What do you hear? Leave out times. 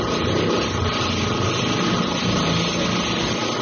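Small airbrush air compressor running steadily, with the hiss of air spraying from the airbrush.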